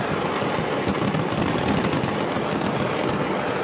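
Large fire burning with a steady roar and dense crackling and popping.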